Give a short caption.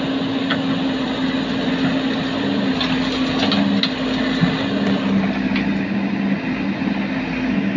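JCB 3DX backhoe loader's diesel engine running steadily as it works thorny bamboo, with scattered sharp cracks and snaps of bamboo canes breaking.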